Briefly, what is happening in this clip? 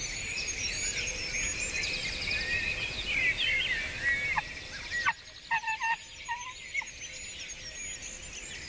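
Dense dawn chorus of many small songbirds, overlapping trills and chirps.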